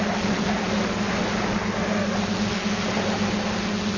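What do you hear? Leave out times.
Electric motors and propellers of an FPV aircraft heard from its onboard camera: a steady hum with a strong low tone and higher tones above it, over a constant rush of prop wash and air.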